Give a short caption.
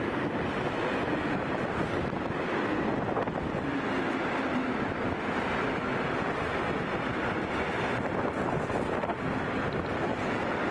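Freight train of tank wagons rolling past at speed.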